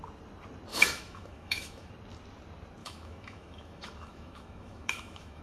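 Wooden chopsticks clicking and scraping against a stainless-steel bowl as fried noodles are picked up. There are a few sharp clicks, and the loudest is about a second in.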